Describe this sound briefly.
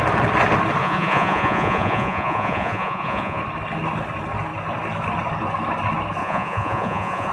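Electric blender motor running steadily at full speed, a constant whine over the churning of wet tomato, ginger, green chilli, garlic and onion being ground into a paste.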